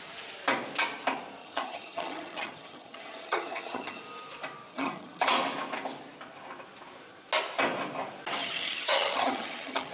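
Irregular metallic clinks, knocks and scrapes of a wrench working on the hose fitting inside a painted steel hose-reel drum, several of them sharp and loud.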